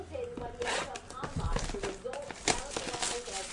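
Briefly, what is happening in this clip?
Plastic and foil wrappers crinkling, with scattered short clicks and crackles, as trading cards in a plastic top loader and foil card packs are handled. Faint voices run underneath.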